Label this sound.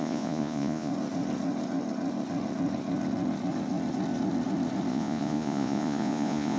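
miniature locomotive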